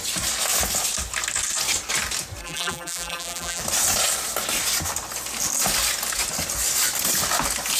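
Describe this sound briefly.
Pet turtles' claws scratching and scrabbling on the sides of a cardboard box as they try to climb out.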